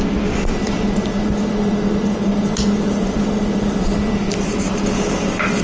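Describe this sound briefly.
Peeling small adhesive screw-cover stickers off their backing strip and pressing them onto the storage unit's panels: faint scattered crinkles and ticks.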